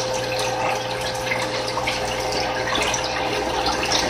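Aquarium filter running: a faint, steady trickle and drip of water with a steady low hum underneath.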